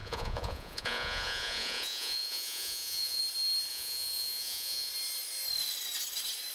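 Electric miter saw starting up about half a second in and cutting through a vinyl siding corner post, with a steady high whine, then switched off near the end. The blade is mounted reversed (flipped over) so that it cuts the vinyl cleanly instead of shattering it. Wind rumbles on the microphone at the start.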